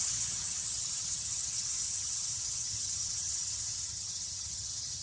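A man hissing out a long, steady "sss" on a single breath, a singer's breath-support exercise. The breath is a shallow chest breath, so the hiss slowly weakens toward the end and fizzles as the air runs out.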